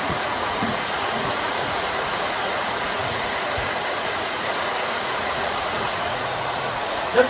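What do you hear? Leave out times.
Handheld hair dryer running steadily on damp hair, an even blowing noise with a faint high whine.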